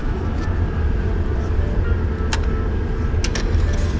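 A room key card is fed into a hotel self check-out kiosk's card slot: a click about two and a half seconds in, then a brief thin high whine that ends in a click near the end. Under it runs a steady low rumble.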